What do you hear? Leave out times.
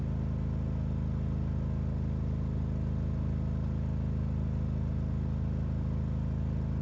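John Deere L130 Automatic lawn tractor's Kohler V-twin engine running steadily and evenly at a constant speed, in good running order.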